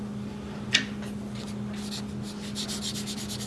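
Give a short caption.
Watercolour brush stroking back and forth across paper in several spells, a soft rubbing scratch, with a few sharp clicks in between. A steady low hum sits underneath.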